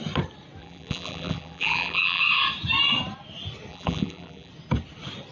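A rooster crows once, about one and a half seconds in, lasting a little over a second. Around it come three sharp clicks from the steel spider bracket of a twin-tub washing machine's spin basket being worked onto its shaft.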